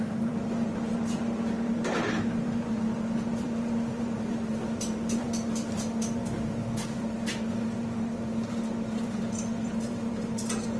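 A steady electrical hum, with one loud knock about two seconds in, then scattered light clicks and knocks as tools and items are handled.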